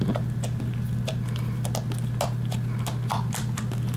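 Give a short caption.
Hands kneading, folding and stretching slime, with scattered short sticky clicks and little pops at an irregular pace, over a steady low hum.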